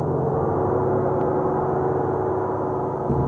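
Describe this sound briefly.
A 45-inch hammered gong made by RM Shelledy, played continuously with a soft round-headed mallet.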